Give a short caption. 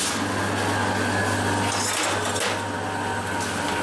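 Steady low machine hum.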